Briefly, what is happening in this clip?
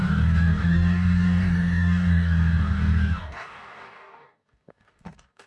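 Electric starter turning over a 2005 Triumph Speed Triple 1050's three-cylinder engine through the repaired starter sprag clutch.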